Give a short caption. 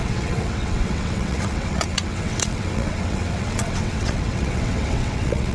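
Raw chicken pieces being cut on a boti blade.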